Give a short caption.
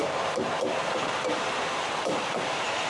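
Diesel semi trucks idling in a steady din.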